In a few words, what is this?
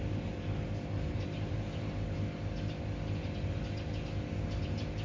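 ambience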